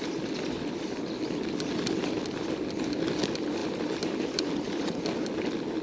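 Steady rush of wind and tyre noise from riding a mountain bike, with light scattered clicks and rattles throughout.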